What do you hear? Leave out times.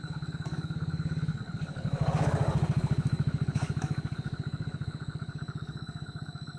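A person wading through shallow water.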